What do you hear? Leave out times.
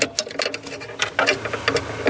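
Bench bandsaw cutting a wooden handle blank: a dense hiss of the blade through the wood with a steady high tone.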